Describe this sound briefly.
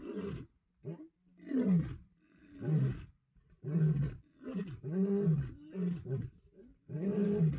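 Male lion roaring: several long, deep roars that fall in pitch.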